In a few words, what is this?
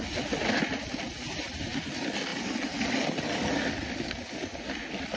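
snowboard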